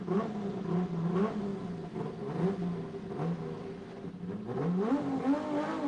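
Ferrari Formula One car's turbocharged V6 being revved in repeated throttle blips while the car stands, its pitch rising and falling again and again. The revving grows louder and busier about four and a half seconds in.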